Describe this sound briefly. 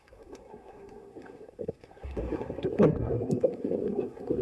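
Muffled water heard through an underwater camera.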